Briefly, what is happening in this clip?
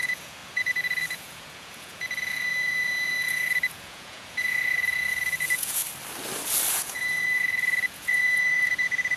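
Metal-detecting pinpointer probe sounding a steady high beep in on-and-off bursts of varying length as it is moved through the hole, signalling metal in the soil.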